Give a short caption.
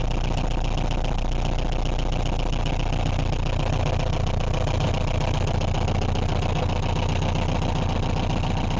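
Engine of a home-built car revved up and down several times.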